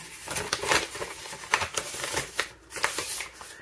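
Printed paper sheets rustling as they are picked up and handled, in a run of short crackles and snaps.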